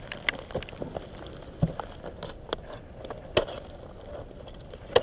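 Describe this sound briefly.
Ice axes being planted in hard frozen snow and climbing gear being handled, with carabiners clinking on the rope. The sound is scattered, irregular sharp knocks and clicks.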